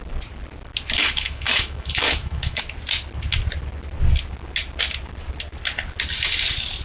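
Plastic candy wrapper crinkling and crackling in short, irregular bursts as the candy is unwrapped, with a longer rustle near the end.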